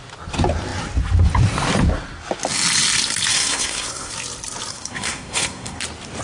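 A few dull thumps and knocks, then a steady hiss of rain that fades, followed by a run of sharp taps.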